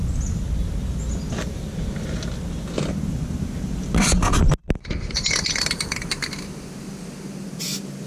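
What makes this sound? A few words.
spray can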